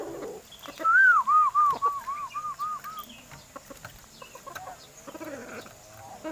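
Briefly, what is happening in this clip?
Caged poksay mandarin (a laughingthrush) giving low clucking, chattering calls.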